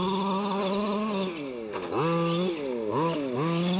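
Losi 5T's small two-stroke petrol engine revving as the 1/5-scale truck drives. It is held at high revs for about a second and a half, then the throttle is blipped several times, the pitch dropping and sweeping back up with each blip.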